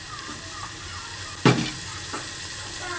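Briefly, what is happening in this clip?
Onion and garlic paste with whole spices sizzling steadily as it fries in a pot, stirred with a wooden spatula.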